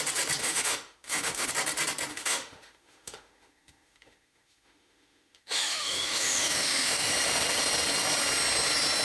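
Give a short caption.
Hand-held power drill with a step drill bit boring and deburring holes in the thin steel wall of a tin can, in a series of short runs with pauses between them.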